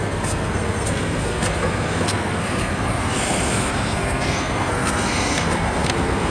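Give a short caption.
Steady city traffic noise.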